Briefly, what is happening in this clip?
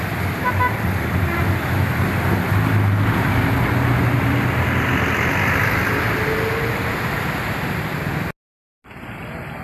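Traffic wading through a flooded road: vehicle engines running and water splashing under the wheels.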